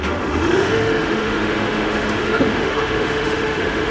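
An engine idling nearby with a steady, constant hum.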